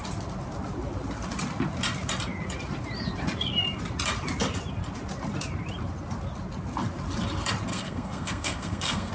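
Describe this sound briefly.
Tippler pigeons cooing over and over, with occasional wing flaps and small clicks.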